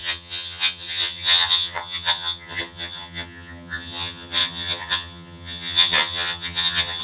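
Two miniature schnauzer puppies eating from stainless steel bowls: rapid, irregular clinks and rattles of food and muzzles against the metal bowls in their wire stand, the loudest clink a little after six seconds. The sound cuts off suddenly shortly before the end.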